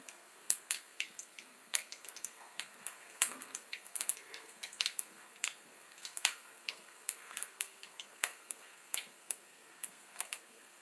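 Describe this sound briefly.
Fennel seeds and a cinnamon stick frying in hot oil in a steel kadai, a soft sizzle with scattered pops and crackles.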